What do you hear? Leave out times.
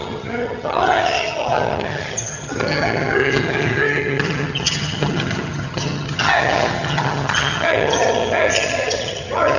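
A basketball bouncing on a hardwood gym floor, with players' voices calling out indistinctly, in a large echoing gym.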